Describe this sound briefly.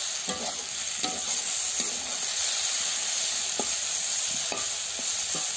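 Sliced bitter gourd, onion and green chilli sizzling in oil in a kadai, with a steady sizzle and frequent short scrapes and knocks as a spatula stirs them against the pan to keep them from sticking.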